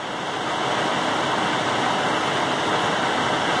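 Steady engine noise: an even drone with no clear rhythm or change in pitch.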